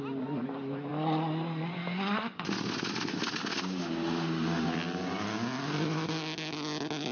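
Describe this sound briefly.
Rally cars driven hard on a gravel stage, one after another. Their engines rise and fall in pitch with each gear change and lift, and the sound switches abruptly from one car to the next.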